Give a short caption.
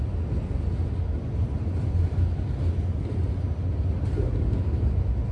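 Subway train running along elevated track, a steady low rumble with a hiss of noise above it.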